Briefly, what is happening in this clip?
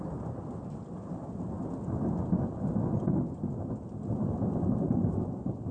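A long roll of thunder.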